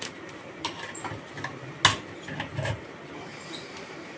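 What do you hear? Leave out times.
Scattered light clicks and handling noise of an old phone charger's cable and plug being handled and plugged into a socket.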